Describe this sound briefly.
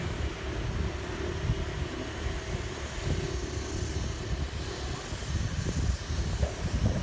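Motorbike running steadily while riding along a town street, with the noise of passing traffic and an irregular low rumble throughout.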